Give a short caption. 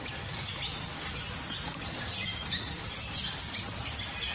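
Outdoor ambience of many small birds chirping and calling, with a couple of sharp clicks.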